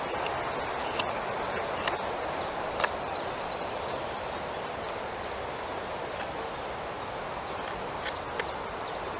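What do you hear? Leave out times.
A carving knife paring a wooden spoon, its cuts heard as a few sharp clicks, over a steady outdoor background hiss with faint bird chirps.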